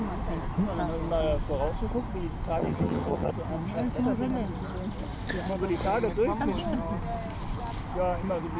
Dahlwitz-Hoppegarten, Hoppegarten, Deutschland - people cake weather park
On the final day of the land art / public objects exhibition of the "Endmoräne" artist group at the Lenné - Park in Hoppegarten, their combined voices make a phantastic surreal radiopiecelet, together with the natural sound environment of the park around us.